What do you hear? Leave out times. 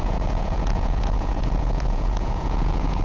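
Helicopter in flight heard from inside the cabin: a loud, steady drone of engine and rotors.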